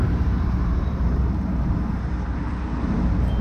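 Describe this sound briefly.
Auto-rickshaw engine running steadily while under way in city traffic, heard from the open passenger cab with the road and traffic noise around it.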